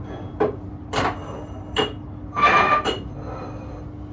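Drinking glasses and dishes clinking and knocking against each other as they are handled and moved about, in about five separate strokes, each with a short ringing tone. The loudest cluster of clinks comes about two and a half seconds in.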